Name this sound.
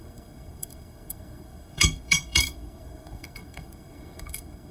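lock pins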